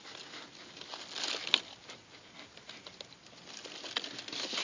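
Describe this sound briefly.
Dry hay and a paper bag rustling and crackling as baby guinea pigs shuffle in their nest.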